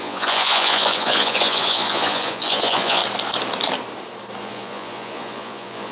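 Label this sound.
stuffing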